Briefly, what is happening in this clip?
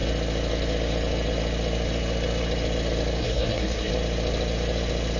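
LADA 2107's four-cylinder engine idling steadily, heard at the tailpipe of an aftermarket sport muffler on a 60 mm exhaust system: an even, deep exhaust note with no revs.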